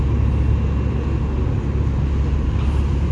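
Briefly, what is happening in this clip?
Street traffic and idling transit buses: a steady low rumble.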